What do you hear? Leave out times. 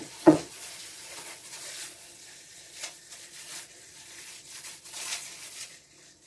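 Close handling noise at a kitchen table: rustling and scraping with scattered light knocks, most likely from gloved hands working with glass jam jars and lids.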